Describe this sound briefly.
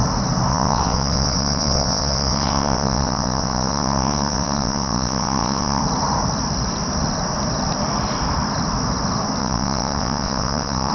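Crickets singing as one steady, unbroken high-pitched trill, over a low, even background hiss.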